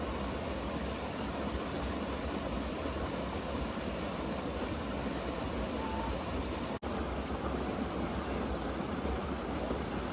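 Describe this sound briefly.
Small forest waterfall: stream water rushing and splashing down over boulders in a steady rush.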